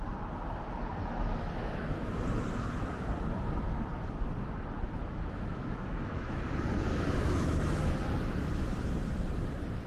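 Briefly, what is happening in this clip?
Road traffic.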